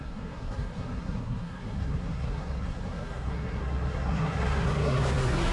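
Street traffic: a car's engine hum sets in about one and a half seconds in, and tyre and road noise swells toward the end as a vehicle draws close.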